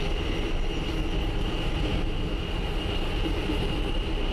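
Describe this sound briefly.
Loud, steady rumble and rail noise of a moving Amtrak passenger train heard from inside the car, with a steady high-pitched whine over it.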